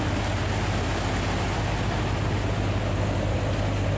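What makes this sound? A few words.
boat engine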